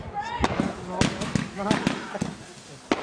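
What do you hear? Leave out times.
Consumer firework cake going off.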